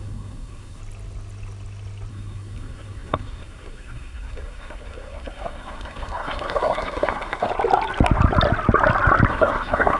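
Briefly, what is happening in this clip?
Air bubbles streaming past an underwater microphone in a garden pond.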